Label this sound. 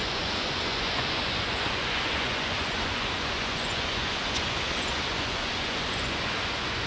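waterfall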